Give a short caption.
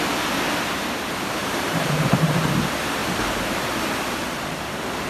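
Steady rushing of a mountain river, an even wash of water noise throughout.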